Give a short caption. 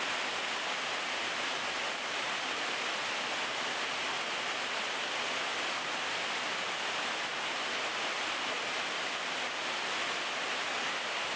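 Steady heavy rain, an even hiss without a break or a change.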